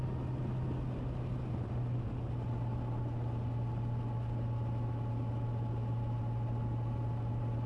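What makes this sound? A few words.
motorcycle engine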